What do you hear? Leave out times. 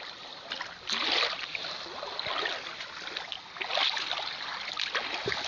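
River water lapping and splashing at the pebbly shore among branches, in small irregular splashes over a steady wash.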